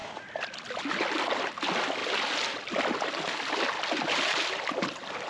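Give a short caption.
Wels catfish splashing and thrashing at the water's surface as it is drawn in to be landed.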